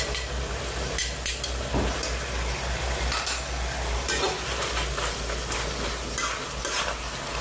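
Metal spatula scraping and clacking against a metal wok in irregular strokes while pork slices sizzle steadily as they stir-fry.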